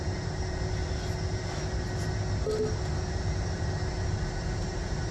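Steady low background rumble, with a brief pitched clink about two and a half seconds in.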